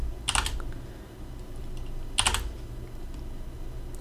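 Computer keyboard keys clicking in two short bursts, about half a second in and again about two and a half seconds in, over a low steady hum.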